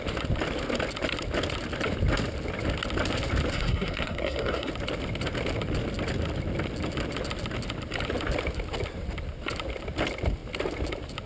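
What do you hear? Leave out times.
Mountain bike rolling fast over rocky singletrack: the bike rattles and clicks over the stones.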